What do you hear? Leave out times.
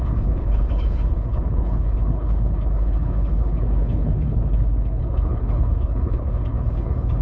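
Semi truck's diesel engine running steadily with tyre and road noise, heard from inside the cab while driving along a highway.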